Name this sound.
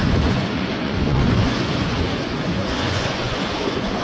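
wind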